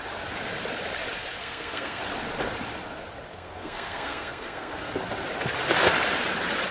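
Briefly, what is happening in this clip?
Ocean surf.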